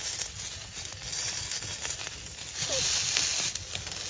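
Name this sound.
wood stove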